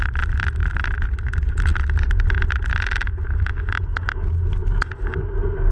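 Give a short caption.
Bicycle tyres rolling over packed snow, with a loud low rumble of wind buffeting the bike-mounted camera and frequent small rattling clicks.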